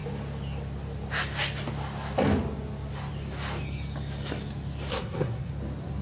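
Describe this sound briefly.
A wooden foundry riddle (sand sieve) being knocked and set down on the molding bench: a couple of clattering knocks.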